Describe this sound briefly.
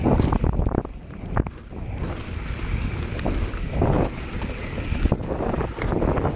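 Wind rushing over the microphone of a mountain bike ridden fast down a rocky dirt trail, with the tyres rolling on dirt and the bike knocking and clattering over bumps.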